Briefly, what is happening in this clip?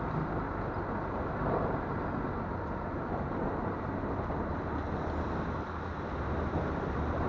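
1991 BMY M925A2 6x6 military truck's diesel engine running as it drives through mud and shallow water, its pitch shifting now and then with throttle and gear.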